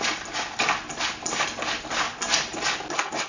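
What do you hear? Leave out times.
Hands tossing and squeezing smashed cucumber pieces with chili powder, sugar, soy sauce and vinegar in a stainless steel bowl.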